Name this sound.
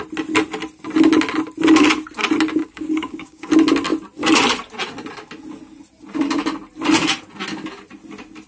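butter churn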